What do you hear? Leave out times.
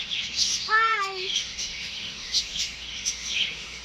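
Many small aviary birds chirping together in a dense, continuous chorus, with a few short sliding calls among them.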